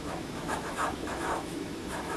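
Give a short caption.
Marker pen writing letters on paper: a run of short, faint strokes of the tip scratching across the sheet.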